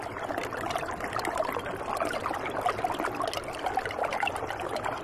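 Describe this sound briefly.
River water running fast and shallow over rocks, recorded close: a steady babbling and gurgling rush with many small splashes.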